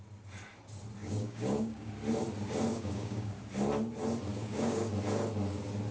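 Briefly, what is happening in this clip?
Mazda mini truck engine idling.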